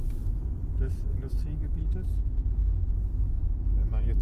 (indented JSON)
{
  "title": "Weetfeld, Hamm, Germany - Visible and invisible borders...",
  "date": "2014-11-28 17:42:00",
  "description": "Driving a dirt road along the motorway, which so Rudi and Stefan cuts the shallow valley of Weetfeld two parts; two different communal areas and developments. The residents on the Bönen side of the motorway have not been very active against industrial developments on their side…\nWir fahren entlang der Autobahn auf einer unbefässtigten Strasse…\n“Citizen Association Against the Destruction of the Weetfeld Environment”\n(Bürgergemeinschaft gegen die Zerstörung der Weetfelder Landschaft)",
  "latitude": "51.62",
  "longitude": "7.80",
  "altitude": "69",
  "timezone": "Europe/Berlin"
}